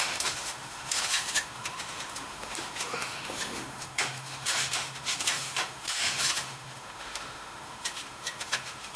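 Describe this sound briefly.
Stamped sheet-metal I/O shield being pushed and worked into the rear port opening of a steel PC case: irregular metallic clicks, clinks and scraping.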